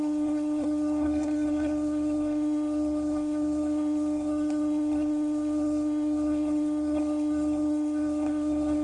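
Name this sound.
electrical hum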